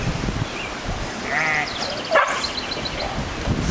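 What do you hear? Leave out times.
Sheep bleating.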